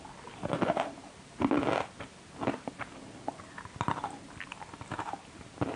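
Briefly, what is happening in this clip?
A person chewing food close to the microphone: wet mouth clicks and crackly crunches.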